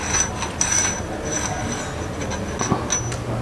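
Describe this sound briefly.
Coil spring of a Honda SH300i front fork being drawn up out of the fork tube, its coils scraping and rattling against the metal tube with a thin high ring.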